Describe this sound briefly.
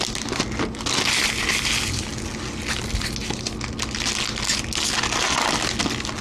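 Foil wrappers of Topps Chrome football card packs crinkling and crackling as packs are handled and torn open, with cards handled between. The sound comes in irregular bursts with sharp snaps.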